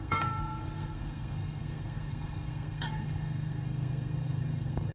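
Metal cookware clinking twice, about half a second in and again about three seconds in, each clink ringing briefly, over a steady low hum.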